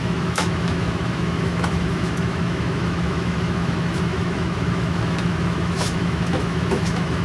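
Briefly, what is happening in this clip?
A steady machine hum.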